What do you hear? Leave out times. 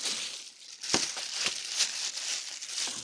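Tissue paper crinkling and rustling in irregular bursts as a cardboard shoe box is opened and the wrapping around the shoes is pulled back, with a few light knocks from the box.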